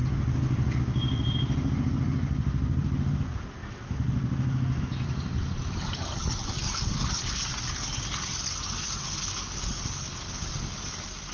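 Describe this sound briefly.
Street traffic.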